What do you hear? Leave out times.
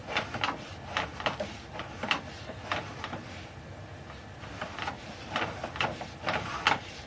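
Sewer inspection camera's push cable being fed by hand down a 3-inch ABS drain line.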